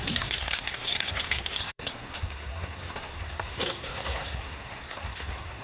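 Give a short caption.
Giant water bugs (Lethocerus) deep-frying in a wok of hot oil: a dense, steady crackling sizzle.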